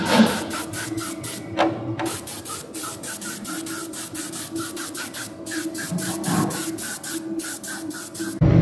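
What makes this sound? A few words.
spray gun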